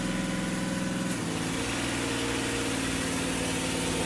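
Hydraulic wheel crusher's power unit running with a steady drone as the press plate lowers onto a car wheel. Its note drops slightly about one and a half seconds in.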